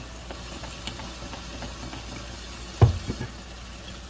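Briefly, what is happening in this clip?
Tap water running into a sink while a plastic microwave egg poacher is washed and scrubbed with a sponge, with light clicks of handling.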